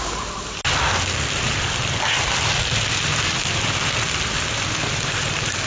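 Wood fire burning under a cooking pan: a steady rushing crackle with scattered sharp pops, starting abruptly about half a second in.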